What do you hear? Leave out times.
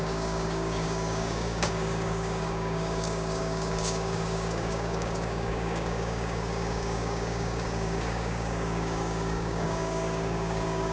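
Kymron XH26 mini excavator's Kubota diesel engine running steadily under load as the machine digs a cut.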